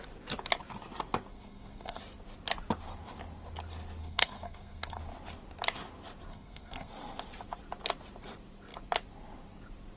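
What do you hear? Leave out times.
Mouse button clicking, sharp irregular clicks as the button is pressed and released for each paint stroke drawn in MacPaint, over a faint steady hum.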